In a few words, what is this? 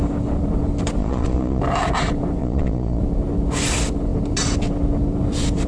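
handling noise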